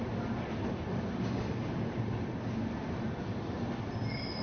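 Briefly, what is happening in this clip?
Passenger train rolling slowly into a station platform, heard from aboard: a steady rumble of the wheels on the rails.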